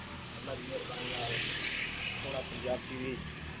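Voices talking in the background over the steady low hum of a running engine. A hiss rises and fades between about one and two and a half seconds in.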